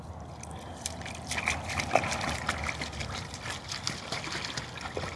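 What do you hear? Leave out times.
German shepherd wading through a shallow woodland pool, its legs splashing and sloshing the water.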